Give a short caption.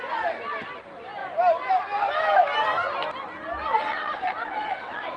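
Indistinct chatter and calls from several voices overlapping around a soccer pitch during play.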